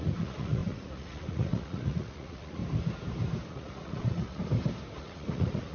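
Freight train of rail-carrying flat wagons rolling past, its wheels giving a repeating run of low thuds in groups about once a second over a steady rumble.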